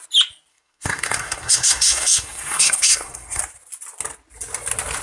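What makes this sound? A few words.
bird wings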